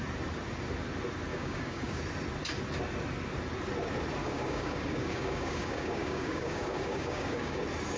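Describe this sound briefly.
Track inspection vehicle rolling along the rails, heard from inside its driver's cab: a steady running rumble of wheels on track.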